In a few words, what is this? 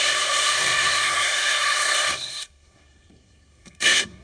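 hammer drill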